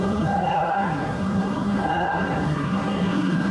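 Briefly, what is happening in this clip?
CNC machining centre's spindle at 12,000 rpm driving a 16 mm four-flute carbide end mill through aluminium under flood coolant: a steady spindle hum and coolant hiss.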